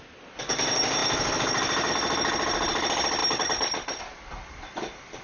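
Jackhammer hammering close by in a loud, rapid stream of blows. It starts about half a second in, runs for about three and a half seconds, then stops, leaving a few fainter knocks.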